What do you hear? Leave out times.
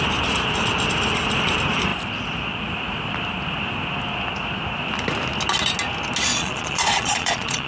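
Scattered metal clinks and knocks of a steel camp pot, lid and cooking utensils being handled at a campfire, some in quick clusters. A steady high-pitched chorus of frogs goes on behind them.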